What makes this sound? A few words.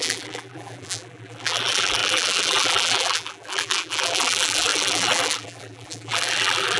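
hemming tool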